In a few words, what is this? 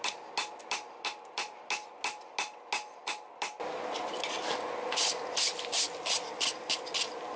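hammer on anvil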